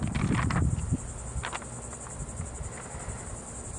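Insects chirring steadily outdoors: a high-pitched, rapidly pulsing drone. A low rumble sits beneath it in the first second.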